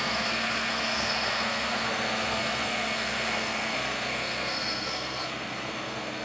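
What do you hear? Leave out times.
Diesel engine of a Caterpillar hydraulic excavator running steadily while it works.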